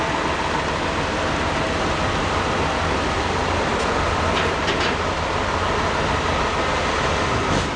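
Diesel engine of a multi-axle off-road trial truck running steadily under load as it crawls over a steep dirt slope, with a continuous low hum. A few light knocks come about halfway through.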